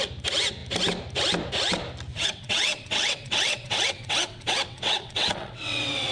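Power drill driving wood screws into timber: a string of short, quick whirs, about two or three a second, as the trigger is pulsed, then one long steady run near the end whose pitch sinks slowly.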